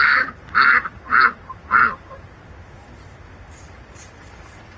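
Domestic duck quacking loudly, four quacks in a row in the first two seconds, each a little fainter than the last.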